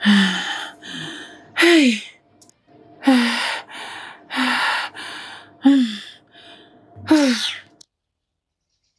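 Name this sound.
human voice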